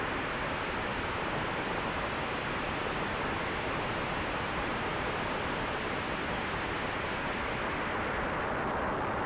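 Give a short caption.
Freewing F-86 Sabre RC jet heard from its own onboard camera in flight: a loud, steady rush of airflow and electric ducted fan.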